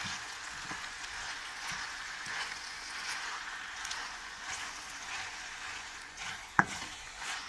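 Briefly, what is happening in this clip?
Fresh spinach and rice sizzling in hot oil in a pan while being stirred with a wooden spoon.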